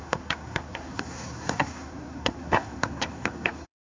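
Football being juggled: about a dozen irregular sharp taps of the ball against the feet and legs, over a steady low hum. The sound cuts out suddenly near the end.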